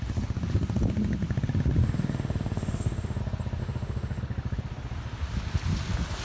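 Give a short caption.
Motorcycle engine running with a rapid, even thumping pulse, close by on a rough road.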